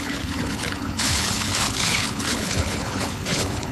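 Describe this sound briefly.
Camping-cot parts being handled and unpacked: scattered rustling of the cloth and carry bag, with a few light clicks of the aluminium poles.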